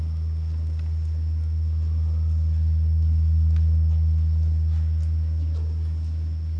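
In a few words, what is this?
drone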